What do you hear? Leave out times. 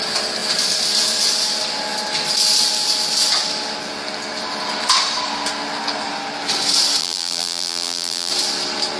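Vacuum membrane press running during a forming cycle: a steady machine hum.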